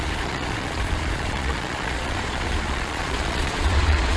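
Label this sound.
road traffic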